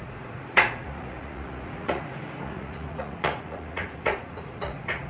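A metal fork stabbing into marinated beef steak pieces in a glass bowl, pricking the meat all over so the marinade soaks in. Its tines click sharply against the glass about seven times at an irregular pace, loudest about a second in.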